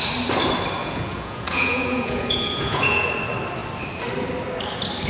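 Badminton doubles rally: rackets striking the shuttlecock a few times with sharp, echoing hits, and sneakers squeaking briefly on the court floor between them.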